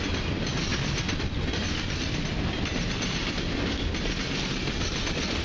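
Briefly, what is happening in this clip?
Freight cars of a long mixed freight train rolling past at close range: steady noise of steel wheels running on the rails, with repeated clacks of wheels over the track.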